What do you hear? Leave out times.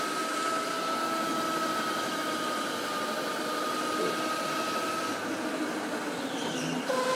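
Electric go-kart motor whining at speed.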